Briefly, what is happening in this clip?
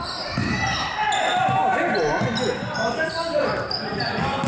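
Basketball bouncing on a wooden gym floor during play, with repeated knocks and voices calling out, echoing in a large hall.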